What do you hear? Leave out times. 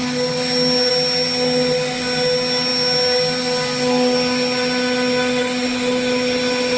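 CNC router spindle running at speed, its bit carving a relief pattern into a wooden panel: a steady whine made of several fixed pitches over the noise of the cutter chipping the wood.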